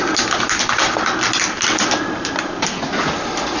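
Packaging being handled close by: a quick, irregular run of light clicks and crinkles that thins out near the end.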